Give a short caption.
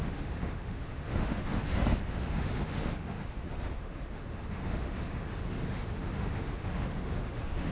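Wind rushing over the microphone of a camera on a moving trekking bicycle, with tyre noise on the asphalt underneath.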